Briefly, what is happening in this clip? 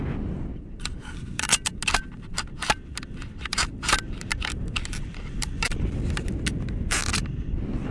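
Airflow buffeting the camera microphone during a tandem paraglider flight, a loud continuous low rumble that swells and eases.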